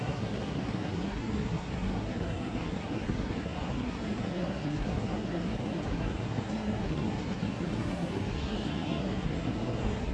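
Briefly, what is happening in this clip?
Steady rushing of a creek's flowing water.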